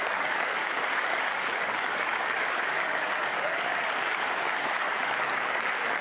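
Concert audience applauding a choir: dense, steady clapping.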